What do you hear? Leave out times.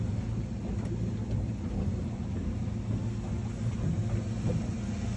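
Fishing boat's engine running steadily, heard from the helm, its sound mostly low-pitched.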